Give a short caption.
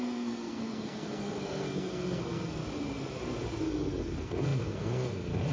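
Suzuki GSX-R600 inline-four engine under way, its pitch climbing and falling in long sweeps as the rider accelerates and rolls off.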